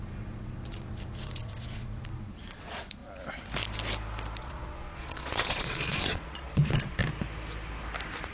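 Crinkling plastic bag holding a new transmission gasket, handled in a few short rustling bursts in the second half, the loudest about two-thirds of the way through. A low steady hum runs under the first two seconds or so.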